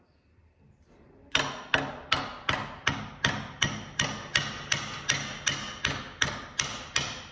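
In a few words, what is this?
hammer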